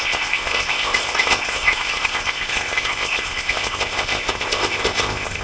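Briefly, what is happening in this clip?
Plastic toy tractor and three-axle tipping trailer wheels rolling over sand and grit, giving a steady crunching with many small, irregular clicks.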